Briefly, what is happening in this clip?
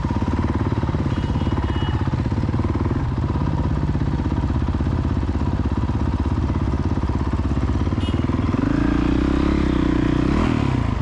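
Motorcycle engine running steadily while being ridden, over a dense low rumble.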